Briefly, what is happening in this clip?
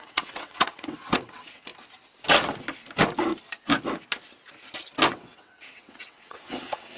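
Irregular clicks, knocks and clatter from an electric anchor winch housing and its studs being handled and seated against a fiberglass hatch panel during a dry fit.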